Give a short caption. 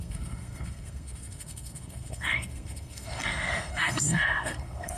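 A woman whispering close to the microphone, with a few sharp clicks scattered through it.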